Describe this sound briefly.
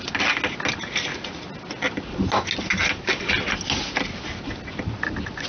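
Hobby knife trimming the overhanging ends of styrene strips off the corners of a small plastic model crate.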